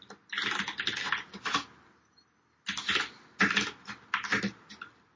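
Typing on a computer keyboard: two quick runs of keystrokes with a pause of about a second between them.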